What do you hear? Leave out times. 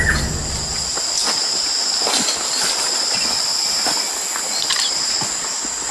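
Steady high-pitched insect drone held on two pitches, with a quick run of about six bird notes just after it starts.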